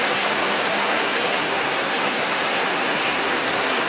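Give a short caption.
A steady, even rushing noise with no distinct events, like heavy rain or running water.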